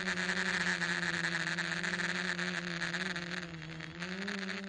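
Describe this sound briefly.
F450 quadcopter's four brushless motors and propellers in flight, a steady buzzing hum with a strong hiss of prop wash on the onboard camera's microphone.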